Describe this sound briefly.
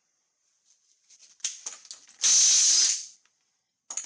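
Impact wrench loosening wheel lug nuts.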